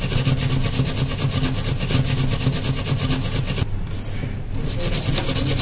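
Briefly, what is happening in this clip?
Steel wool scrubber rubbing back and forth over a copper-clad PCB blank in rapid strokes, scouring off the oxidation layer to bring the copper to a shine.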